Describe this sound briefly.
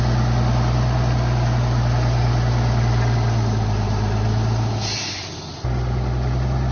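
Vehicle engine running steadily at a low, even pitch.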